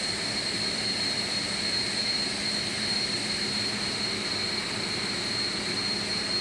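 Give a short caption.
Steady drone of running industrial machinery: a constant high whine and a lower hum over a broad rush of noise, unchanging throughout.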